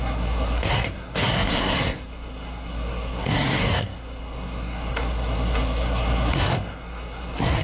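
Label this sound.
air hammer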